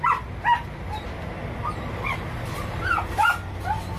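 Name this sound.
dog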